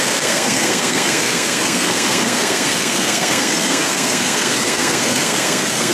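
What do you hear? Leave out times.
Shallow forest stream flowing steadily, with a thin waterfall splashing off a rock into it.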